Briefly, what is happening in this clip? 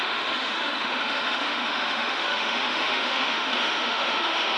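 Maxxi Bimo 102 rice combine harvester working, its engine and machinery running steadily while it cuts rice, growing louder throughout as it comes up close.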